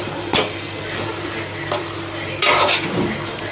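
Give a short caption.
Spatula stirring vermicelli upma in an aluminium pan, knocking against the pan in four sharp clinks, the last the loudest. A steady low hum runs underneath.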